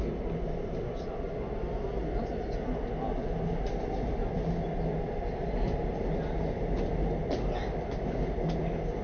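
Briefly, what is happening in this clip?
Seoul Metro Line 4 subway train running steadily, heard from inside the car.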